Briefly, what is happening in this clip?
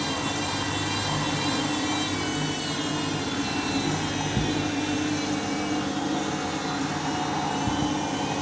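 Candy Grand'O Vita 7 kg front-loading washing machine spinning its drum at speed, the load running fairly balanced: a steady motor whine, slightly wavering in pitch, over a constant rushing hum.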